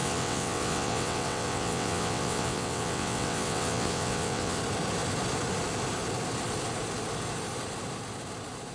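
Hot air balloon's propane burner firing: a loud, steady rushing blast of flame that fades away over the last couple of seconds.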